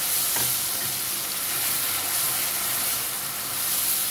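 Chopped onions, tomatoes and ginger-garlic paste frying in oil in a stainless steel pan, a steady sizzle, while a wooden spatula stirs through the masala.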